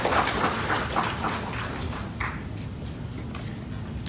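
Scattered applause from an audience, thinning out after about two seconds into a few stray claps.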